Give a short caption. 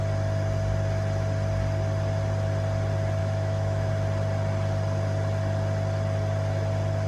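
Hot air rework station blowing steadily on a circuit board: an even hum with a constant tone above it. This is the reflow stage, as the solder paste under the surface-mount resistors melts and flows.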